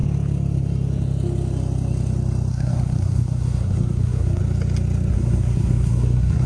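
Snowmobile engine idling steadily.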